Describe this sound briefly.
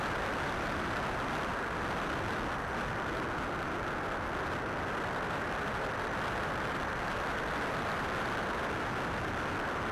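FPV model aircraft's motor and propeller running at flying speed, heard through its onboard camera as a loud, steady rush of propeller and wind noise.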